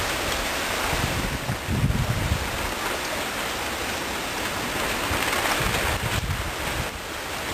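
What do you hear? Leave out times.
Thunderstorm: a steady hiss of rain and wind on the microphone.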